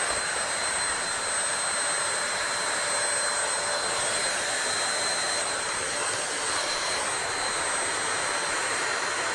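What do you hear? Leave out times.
Stick vacuum cleaner running steadily as it is pushed over the floor: a constant rush of air with a thin high whine from the motor.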